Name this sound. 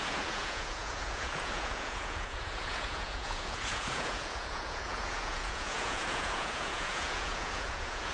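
sea waves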